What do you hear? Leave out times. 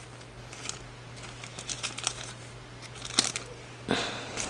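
Stickers and a clear plastic sleeve being handled and shuffled by hand: faint crinkling and light clicks.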